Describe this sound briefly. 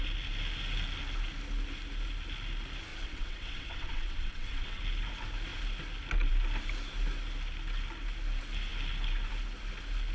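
Wind buffeting the microphone with a steady low rumble, over the rush and hiss of water along the hull of a small sailing yacht under way.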